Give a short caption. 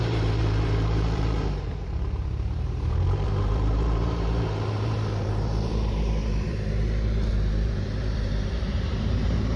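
The diesel engine of a JCB 3DX backhoe loader works under load as the front bucket pushes soil.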